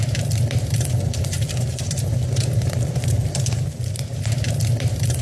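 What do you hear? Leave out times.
Wood fire crackling in a fireplace, with frequent sharp pops and snaps over a steady low rumble.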